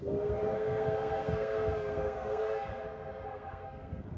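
Steam whistle of the approaching R class steam locomotive R761, one long blast of about four seconds that starts just after the beginning and eases off in its last part.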